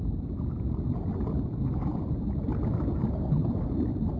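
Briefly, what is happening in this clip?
Deep underwater ambience: a steady low rumble of water with faint bubbling now and then.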